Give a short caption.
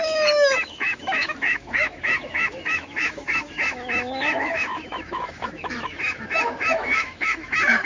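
A flock of free-range chickens clucking and calling.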